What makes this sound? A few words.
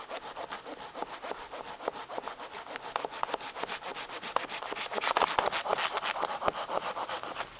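handsaw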